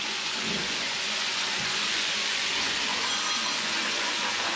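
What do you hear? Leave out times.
Shower water running from the head at full mains pressure, a steady rush with no control because the newly fitted quarter-turn isolating valves on the concealed shower valve are open.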